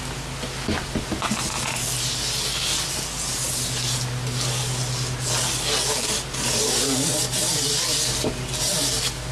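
Gloved fingers rubbing soapy water along the rubber bead of a new motorcycle rear tire, sprayed on from a spray bottle, which makes irregular rubbing and hissing noises. A sharp click about half a second in, then a few smaller clicks.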